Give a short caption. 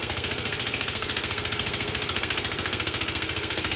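Engine of a well-drilling rig running steadily.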